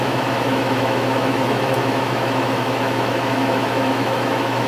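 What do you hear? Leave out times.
A small electric fan or motor running with a steady, buzzy hum that does not change.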